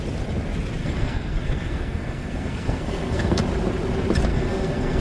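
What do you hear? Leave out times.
Steady low rumble of a vehicle and wind.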